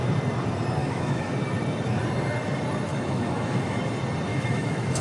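Articulated tram rolling slowly through a curve on street track, its running gear giving a steady low rumble with a faint high squeal of wheels on the curved rail. A single sharp click about five seconds in.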